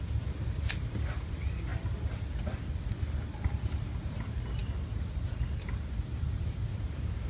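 Scissors snipping and scraping at the tough, woody stem base of a fresh red reishi mushroom: scattered faint clicks and crunches, with one sharp snip about half a second in.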